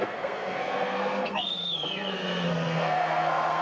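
Rally car's engine running hard as it approaches. A short tyre squeal on tarmac comes about one and a half seconds in, as the car corners.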